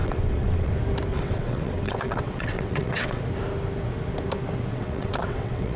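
Scattered, irregular clicks of a computer keyboard being typed on, quiet and close, over a faint steady hum.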